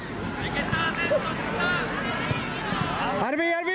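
Voices of players and spectators shouting across a youth football pitch, with a sharp knock of a ball kick just after the start. Near the end one voice gives a loud, held shout.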